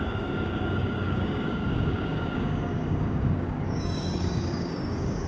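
Delhi Metro Magenta Line train moving alongside the platform: a steady rumble, with a high squeal of several tones setting in about three and a half seconds in.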